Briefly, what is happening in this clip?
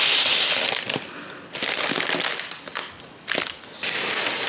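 Breath blown through a straw into foil balloons: long, breathy hisses as they fill, with crinkling of the foil between blows.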